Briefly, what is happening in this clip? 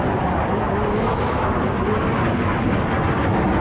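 Two-stroke racing snowmobile engines running hard on the track, the pitch wavering up and down as the riders work the throttle.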